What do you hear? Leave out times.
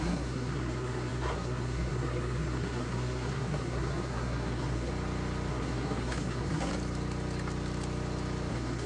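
Gas engine of a 28-ton hydraulic log splitter running steadily, bogging down briefly several times as the ram is loaded pushing through firewood rounds. A few sharp cracks of wood splitting come through over it.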